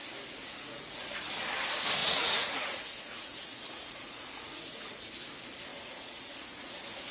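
Water running and spraying with a steady hiss. It grows louder for about a second, about one and a half seconds in.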